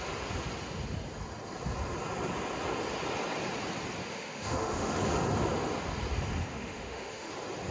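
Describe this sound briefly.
Ocean surf.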